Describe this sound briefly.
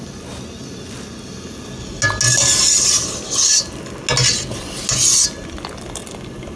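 Wire spider skimmer scraping and clinking against a stainless steel pot as par-boiled basmati rice is tipped in and spread in layers, in two short bouts of scraping with sharp metal clicks.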